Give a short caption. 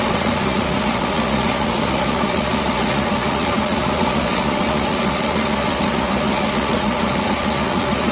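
Early-1970s V-Zug Adora 4 washing machine running a steady spin: an even motor hum with a constant whine whose pitch does not change.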